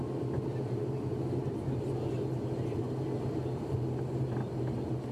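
ATR 72-600's Pratt & Whitney PW127M turboprop engines and propellers heard from the cabin beside the engine: a steady drone with a strong low propeller hum as the aircraft rolls along the runway after landing.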